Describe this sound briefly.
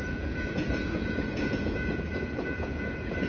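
Loaded flatcars of a long freight train rolling past: a steady low rumble of steel wheels on rail with clickety-clack over the joints. A steady high-pitched tone sits above it.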